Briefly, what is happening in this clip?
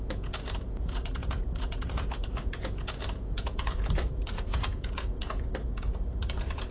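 Typing on a computer keyboard.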